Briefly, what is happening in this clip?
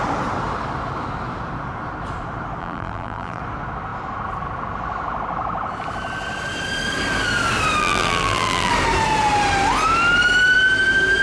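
UK emergency-vehicle sirens in turn.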